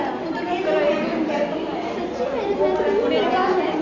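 Chatter of several people talking at once, overlapping voices in a large, reverberant room.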